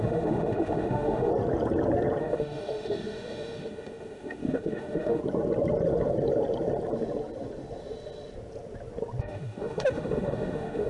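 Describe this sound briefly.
Scuba regulator breathing heard through the water: a faint hissing inhale.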